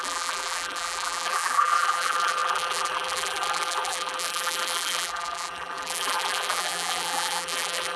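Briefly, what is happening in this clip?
Steel knife blank being ground on the abrasive belt of a bench grinder's belt-sander attachment: a loud, rasping grind that swells and eases with each pass of the blade.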